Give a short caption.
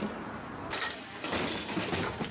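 Street ambience.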